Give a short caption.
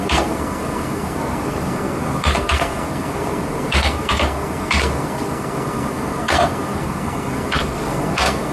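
Slow typing on a computer keyboard: single keystrokes and short runs of two to four.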